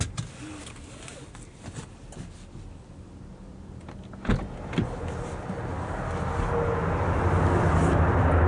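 Two sharp clicks of a 2020 BMW X5's driver's door being unlatched about four seconds in, after a quiet stretch with a few small clicks. As the door swings open, the noise from outside, with a low hum, grows steadily louder.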